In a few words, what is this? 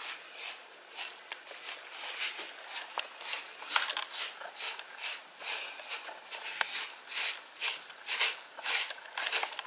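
fur rubbing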